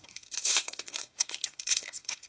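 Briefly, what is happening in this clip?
Foil wrapper of a Pokémon card booster pack being torn open and crinkled by hand: a few scattered clicks and rustles.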